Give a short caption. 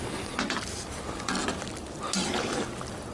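Potatoes and carrots tipped from a metal bowl into a steaming kazan of boiling fish broth: repeated knocks and clinks of the bowl against the pot, over a steady sizzling hiss.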